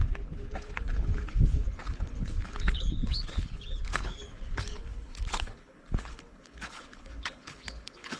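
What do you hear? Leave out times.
Footsteps crunching and rustling over dry litter and plastic rubbish, many short crackles, with low rumbling thuds in the first part.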